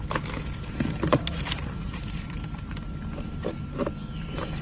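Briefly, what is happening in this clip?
Young sulcata tortoises eating carrot pieces on newspaper: irregular crunching bites, with scratches and crinkles of their claws and legs on the paper.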